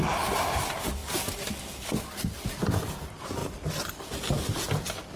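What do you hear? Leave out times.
Rustling and scattered light knocks and clicks of small objects being handled and sorted.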